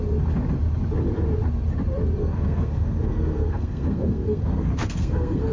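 Bus engine idling with a steady low drone, heard from inside the cabin, with a single sharp click about five seconds in.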